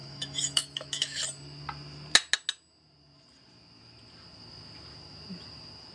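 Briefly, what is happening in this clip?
A small metal hand tool scraping and clicking inside a framing nail gun's metal cylinder housing while a broken seal fragment is picked out.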